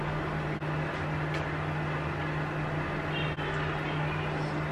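Steady low machine hum over an even noise, unchanged throughout: a running appliance in the room. Faint chewing sounds come as a bun is bitten, about three and a half seconds in.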